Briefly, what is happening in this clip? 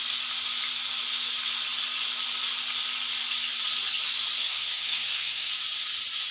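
Stuffed baby eggplants frying in hot oil in a nonstick pan.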